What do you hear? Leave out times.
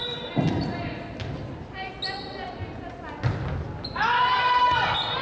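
Volleyball rally in an echoing gym.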